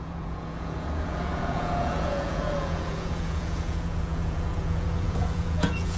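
Low, steady rumble that grows louder, with a faint falling tone about two seconds in and a single sharp click near the end.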